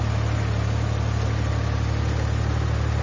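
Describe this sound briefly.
Tractor engine running steadily at an even speed, with no change in pitch.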